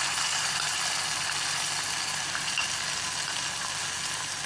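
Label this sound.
frying oil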